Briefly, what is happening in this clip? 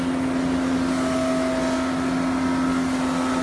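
Mattison rotary knife lathe cutting a square treated-pine verandah post.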